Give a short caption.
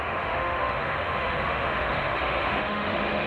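McDonnell Douglas MD-11 freighter on final approach.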